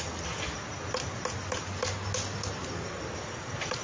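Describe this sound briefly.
Pileated woodpecker excavating a hole in a tree trunk: sharp, irregular blows of its bill chiselling into the wood, coming in quick clusters with short pauses.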